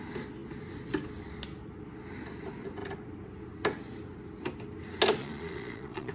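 A screwdriver working the feed-dog mounting screws of a home sewing machine as they are tightened, giving a few sharp metallic clicks over a steady low hum.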